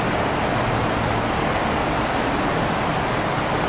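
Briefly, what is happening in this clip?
Steady rushing of flowing creek water, an even hiss that holds level without swells or breaks.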